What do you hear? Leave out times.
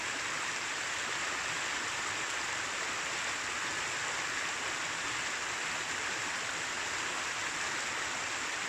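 Shallow mountain river running over rocks and stones: a steady rush and babble of water with no change in level.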